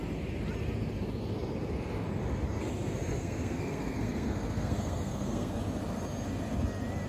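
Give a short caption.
Light helicopter running on the ground with its turbine and rotor turning: a steady high whine over a low rotor hum.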